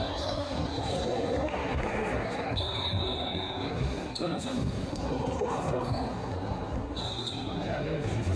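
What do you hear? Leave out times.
Handball match in a sports hall: the ball bouncing on the court floor amid players' and onlookers' shouts, all echoing in the large hall.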